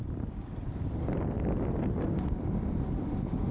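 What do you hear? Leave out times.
Wind buffeting the microphone of a camera on a moving motorcycle, over the motorcycle's engine running as it rides a dirt track.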